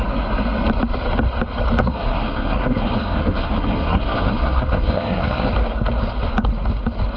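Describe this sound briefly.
Dog sled running over a packed snow trail: a steady hiss and rumble of the sled on the snow, with wind buffeting the microphone.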